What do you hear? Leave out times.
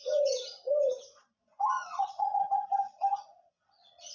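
Two caged doves cooing in a duet: a Bangkok-strain perkutut (zebra dove) and a derkuku (spotted dove). A fast stepped run of higher coos alternates with a slower series of deeper separate coos.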